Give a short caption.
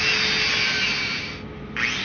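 Angle grinder grinding on a steel weld test plate.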